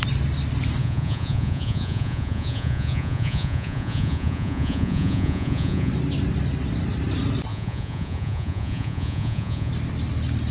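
Steady low engine rumble from a motor out of sight, easing a little about seven seconds in, with faint bird chirps above it.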